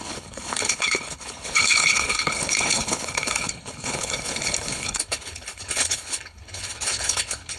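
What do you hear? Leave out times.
Scattered clinks and knocks of small things being handled.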